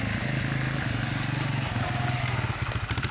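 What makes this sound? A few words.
ATV engine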